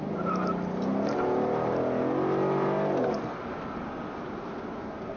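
Mercedes-Benz SL500's twin-turbo V8 accelerating hard, heard inside the cabin: its deep note grows louder and climbs in pitch, then drops back to a quieter steady cruise just over three seconds in as the throttle lifts.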